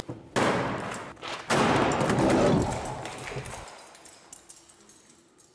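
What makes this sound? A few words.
bang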